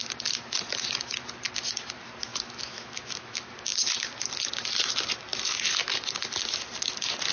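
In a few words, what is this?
foil wrapper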